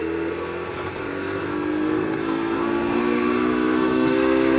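Yamaha YBR Factor 125's single-cylinder four-stroke engine under way. Its note climbs slowly and grows louder as the bike gathers speed, then drops sharply near the end. It is running evenly, which the rider takes to mean the misfire from a rain-soaked spark plug lead has stopped.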